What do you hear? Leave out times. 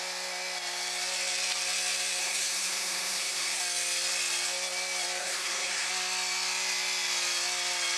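Kubota compact tractor's diesel engine running steadily under load, its note sagging briefly a few times as the front-loader bucket pushes and levels dirt.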